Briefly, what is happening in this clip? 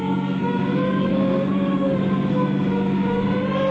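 Ambulance siren wailing, its pitch wavering slowly up and down, over a low steady drone.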